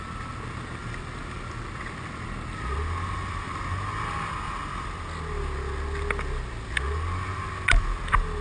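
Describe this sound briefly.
Snowmobile engine rising and falling in pitch as the throttle is worked, under a steady rush of wind and snow.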